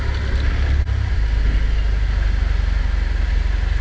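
A crew boat's engine running steadily, a low rumble with a faint pulsing beat, over wind and water noise; about a second in the sound shifts abruptly and the engine's beat comes through more clearly.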